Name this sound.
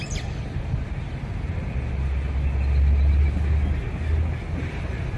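bird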